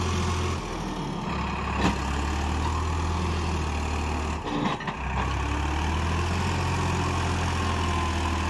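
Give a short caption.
Farmtrac 45 tractor's diesel engine running steadily with a deep low hum, which briefly drops off a few times.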